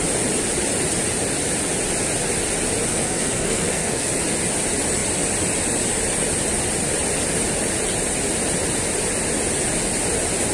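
Steady rushing of a small river flowing over rocks, with a steady high hiss over it.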